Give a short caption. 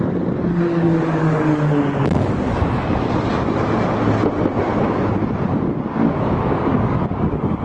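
Military aircraft formation flying over: a steady, dense rush of engine noise.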